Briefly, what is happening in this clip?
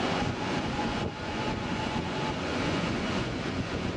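Rushing air and rolling noise of a departing train, recorded at an open carriage window, with the slipstream buffeting the microphone.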